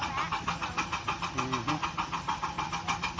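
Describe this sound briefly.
Pickup truck engine running steadily at low speed with a fast, even pulse, heard close from the truck itself.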